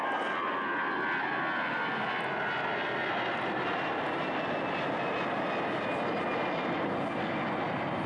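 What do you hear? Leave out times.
Twin jet engines of a Swiss Airbus A320-family airliner at takeoff power, climbing out after liftoff.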